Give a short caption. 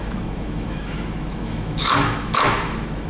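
Makita cordless impact driver driving screws into a pre-drilled metal door-frame profile in short bursts.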